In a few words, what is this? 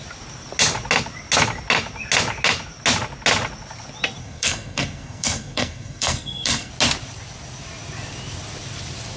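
hatchet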